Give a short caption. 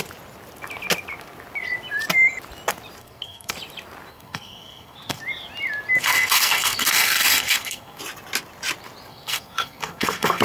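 Camp-cooking sounds.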